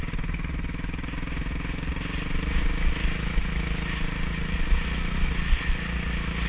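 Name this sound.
motorcycle engine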